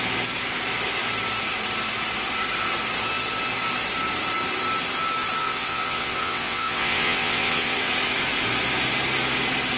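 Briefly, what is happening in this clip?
Sawmill band saw headrig running and cutting meranti timber.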